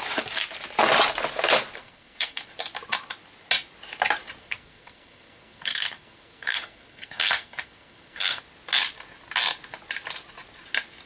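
Small hard clicks and clatter of hand tools and plastic parts. First an irregular rattle as a Wera bit-and-ratchet set is handled. Then, from about five and a half seconds in, a series of sharp single clicks about every half second to second as a Torx screw is worked out of the gimbal's plastic housing with the ratchet.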